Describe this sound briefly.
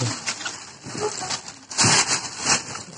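Plastic bag crinkling and rustling as it is handled, in several loud bursts with quieter stretches between.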